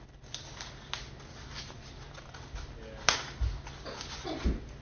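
A fixed-blade knife being drawn from its cheap black fabric sheath and handled: light rustling and small clicks, with one sharp click about three seconds in and a couple of low thumps after it.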